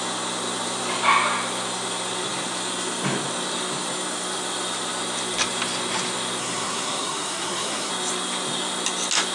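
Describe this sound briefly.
Steady hum of an industrial overlock sewing machine's motor running idle, not stitching. A few short sharp clicks and brief faint pitched calls come and go over the hum.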